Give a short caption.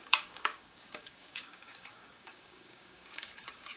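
Plastic clips and casing of a Miele Triflex HX1 Pro vacuum's motor housing clicking and creaking as the halves are pried apart by hand.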